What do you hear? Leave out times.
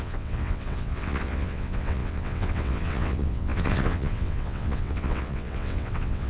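Mountain bike riding fast down a dirt singletrack: tyres rolling over rough ground with constant rattles and knocks from the bike over bumps, under a heavy rush of wind on the camera microphone.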